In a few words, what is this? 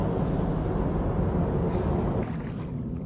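bridge traffic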